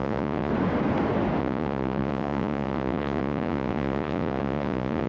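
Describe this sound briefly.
Steady outdoor background noise with no clear single source, broken by a few faint clicks.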